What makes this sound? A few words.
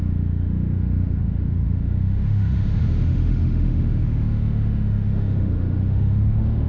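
motorcycle engine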